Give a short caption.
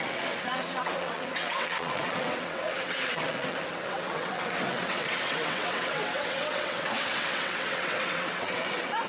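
Ice hockey game sound: skates scraping and sticks and puck clacking on the ice, with sharp knocks now and then, over spectators' voices and a steady low hum.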